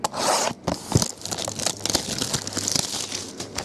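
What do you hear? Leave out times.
Plastic shrink wrap being torn off boxes of baseball cards, and foil card packs crinkling as they are handled and stacked: a busy run of crinkles and rips with short pauses.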